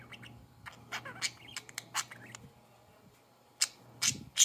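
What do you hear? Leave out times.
Budgerigars chattering in several bursts of rapid, high chirps and squawks, with short pauses between bursts.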